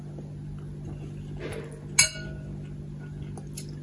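A metal spoon clinks once against a ceramic bowl about two seconds in, with a brief ringing after it, over a faint steady low hum.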